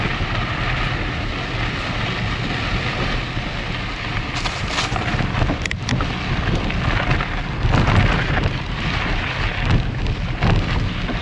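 Knobby enduro mountain-bike tyres rolling and crunching over a dry dirt and gravel trail, with the bike rattling over bumps. A few sharp knocks stand out, the clearest about five and a half and nine and a half seconds in.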